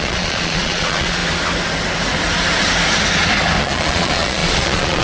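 Heavy rain falling: a steady, even hiss that swells louder about two and a half to three and a half seconds in, then eases back, over a faint steady low hum.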